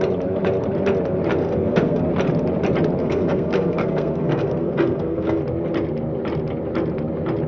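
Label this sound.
machine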